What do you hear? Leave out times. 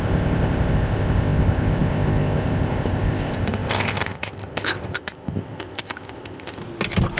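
Car engine running steadily at low speed, heard from inside the cabin.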